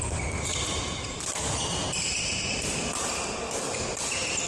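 Court shoes squeaking on a sports-hall floor with landing footfalls as a badminton player moves and lunges: a string of short, high squeaks, several a second, over thuds of steps.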